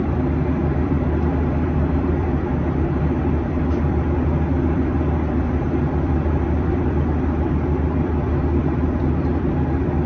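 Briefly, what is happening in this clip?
Steady cabin drone inside a Boeing 737-800 in flight: the low hum of its CFM56-7B turbofan engines mixed with airflow rush over the fuselage, unchanging throughout.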